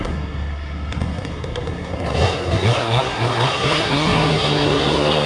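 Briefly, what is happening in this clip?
Gas chainsaw revving up and down in quick throttle blips.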